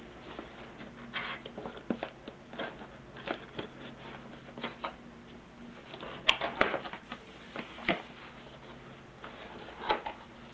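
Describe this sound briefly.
A cardboard model-kit box and its packaging being handled and opened: scattered irregular taps, scrapes and flaps of cardboard.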